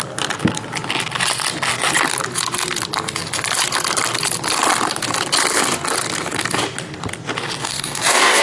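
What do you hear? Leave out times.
Foil trading-card pack wrappers (2017 Bowman Jumbo packs) being torn open and crumpled by hand.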